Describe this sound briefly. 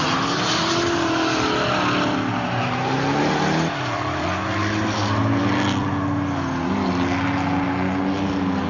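Drift cars sliding through the corners, their engines revving up and down while the tyres squeal. Several engines can be heard at once, rising and falling in pitch.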